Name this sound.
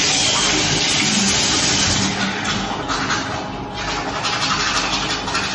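faucet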